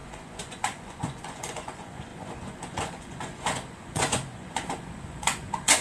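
Plastic cassette tape cases being handled and sorted: irregular clicks and clacks, with a sharper knock about five and a half seconds in.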